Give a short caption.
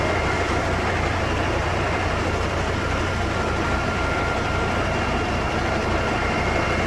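Fire engine's diesel engine running steadily to drive its water pump while hoses are in use, a low even throb under a dense rush, with a thin steady whine on top.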